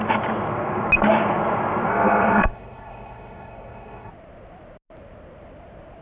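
Steady background hiss with a few sharp clicks as a sewer inspection camera's push cable is fed down the pipe. The sound cuts out abruptly about two and a half seconds in.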